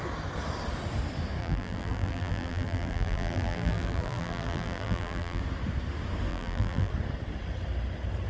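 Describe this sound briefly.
Road traffic: cars and vans passing on a town street, with a steady rumble.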